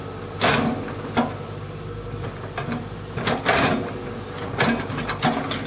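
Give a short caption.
Hitachi hydraulic excavator's diesel engine running steadily under digging load, with irregular sharp knocks and scrapes from the bucket working into the earth bank.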